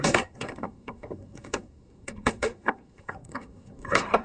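Plastic fairing panel on a Kawasaki Ninja 300 being pushed and worked by hand to seat its tabs: scattered clicks and knocks of plastic against plastic. They are loudest right at the start and again about four seconds in.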